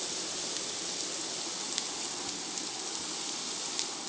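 Chopped onion and garlic sizzling in hot oil in a frying pan: a steady hiss with two sharp pops, one about two seconds in and one near the end.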